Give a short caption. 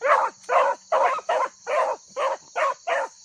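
Hounds barking while running a rabbit.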